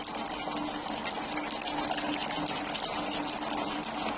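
Thick chicken kosha curry simmering in a pan with a little water, its gravy reducing: a steady bubbling hiss with frequent small pops and spits, over a faint steady hum.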